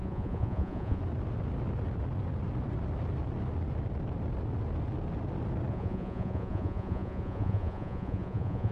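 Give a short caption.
Steady low rumble of wind and engine noise from a light airplane in flight, heard through a camera mounted on the outside of the aircraft.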